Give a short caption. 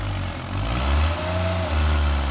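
Sonalika tractor's diesel engine running under load as it drives over ploughed soil, the revs rising and falling several times.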